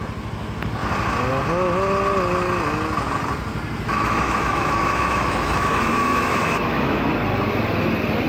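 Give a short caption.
Vehicle engine running among street traffic, with a steady high whine that cuts in and out.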